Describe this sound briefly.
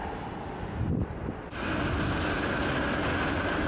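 A 16-car Shinkansen bullet train running past on an elevated viaduct.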